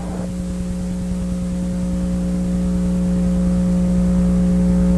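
Steady electrical mains hum on the recording: several constant tones that grow slowly louder.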